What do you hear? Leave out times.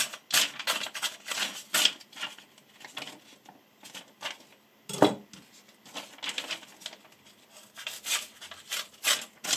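A kitchen chef's knife blade drawn repeatedly across the edge of a sheet of paper, scratching and rasping through it in uneven strokes with quiet pauses between them. The dull edge catches and tears the paper rather than slicing it cleanly.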